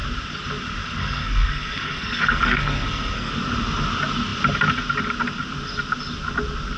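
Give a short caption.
Outdoor yard ambience: low wind rumble on the microphone under a steady high drone.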